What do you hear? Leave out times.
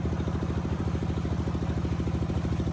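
A homemade table circular saw driven by a stationary engine runs steadily.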